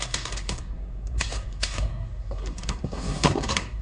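Manual typewriter keys clacking in a fast run, thinning out after about a second to a few scattered strokes.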